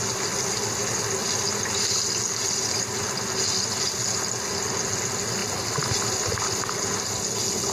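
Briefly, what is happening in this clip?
Floured split horse mackerel deep-frying karaage-style in hot oil in a frying pan: a steady sizzle and bubbling.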